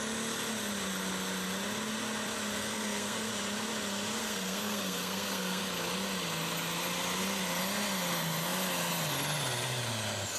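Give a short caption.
Pro Stock pulling tractor's turbocharged diesel engine running at full power under the load of a weight-transfer sled.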